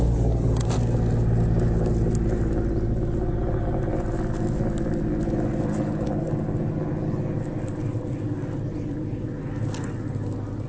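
Military helicopter overhead: a steady low drone of several held tones from its engine and rotors, slowly growing fainter.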